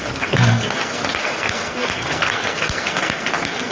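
Audience applauding: a dense, steady stream of hand claps from a full hall.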